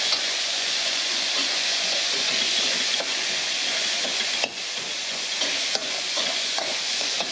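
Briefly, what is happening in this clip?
Chicken and vegetables stir-frying in sauce in a wok over a gas flame: a steady sizzle, with frequent short clicks and scrapes of metal tongs and spatula against the wok.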